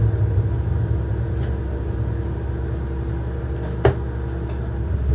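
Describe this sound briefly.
Diesel railcar running under way.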